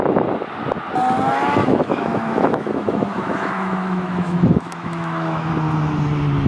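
Airbus A321-211's CFM56 jet engines running at taxi power: a steady whine over a low hum, with a rising tone about one and a half seconds in. Wind gusts on the microphone are loudest near the start.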